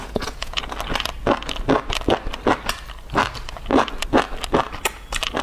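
A person biting and chewing crunchy food close to the microphone: a rapid run of sharp crunches, the loudest about two a second.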